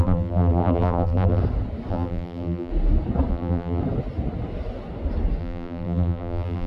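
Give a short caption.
Strong wind buffeting the microphone.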